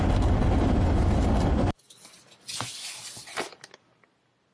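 Steady road noise inside a moving car's cabin, cutting off abruptly about one and a half seconds in. Then near quiet with a few faint rustles and clicks.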